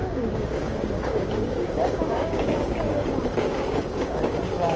Sahurs, France - Locust
A powerful locust sing in the grass of a pasture.